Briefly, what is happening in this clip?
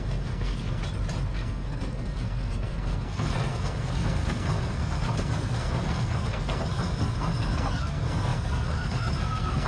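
Small train ride running along its track: a steady rumble with continual clicking and rattling from the wheels and cars.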